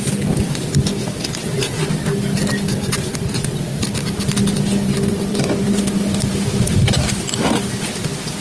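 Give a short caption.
Scattered small clicks, taps and scrapes of hands trimming and handling a coconut sprout in a plastic pot, with a few louder knocks. A low hum comes and goes underneath.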